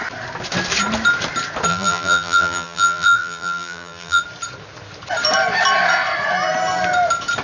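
Goats in their shed: a clear bell-like tone rings several times a second, then a drawn-out animal call lasts about two seconds near the end.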